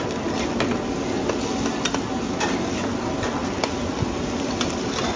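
Oyster omelette, egg and oysters in oil, sizzling on a wide flat griddle while two metal spatulas scrape, chop and turn it, giving many sharp clicks of metal on the pan.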